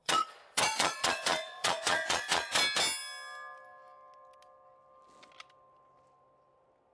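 A fast string of about ten pistol shots, roughly three to four a second, each one ringing a steel target; the ringing of the steel then dies away over a few seconds.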